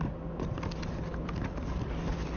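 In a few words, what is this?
packing paper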